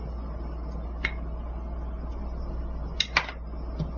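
Small ceramic dishes tapping lightly as they are handled on a table: a faint tap about a second in and a sharper double click a little after three seconds, over a steady low hum.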